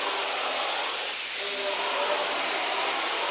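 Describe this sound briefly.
Gravity-feed paint spray gun hissing steadily as compressed air atomises coating onto a steel bumper reinforcement.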